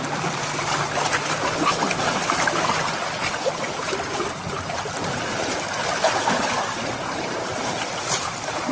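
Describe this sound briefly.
Small sea waves lapping and trickling against shoreline rocks, a steady, fairly quiet watery wash with small irregular splashes. A faint low hum sits underneath at times.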